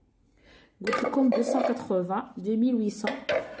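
Dishes and kitchenware clinking and knocking as they are handled, starting about a second in after a brief silence.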